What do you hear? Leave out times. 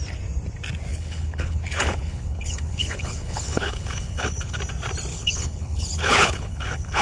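Small electric RC rock crawlers driving over granite.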